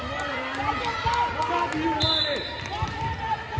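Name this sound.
volleyball players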